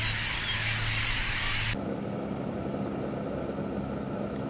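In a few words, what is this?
gull flock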